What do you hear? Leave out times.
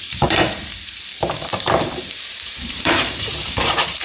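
Diced red onion sizzling in hot oil in a nonstick frying pan, with a wooden spoon stirring it in irregular scrapes and knocks against the pan.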